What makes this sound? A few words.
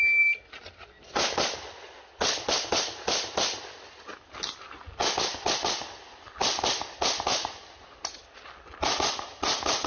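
pistol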